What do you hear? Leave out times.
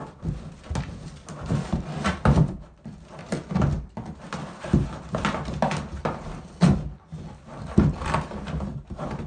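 Large black dog clawing and biting at a cardboard shipping box, scratching, knocking and tearing the cardboard in irregular bursts.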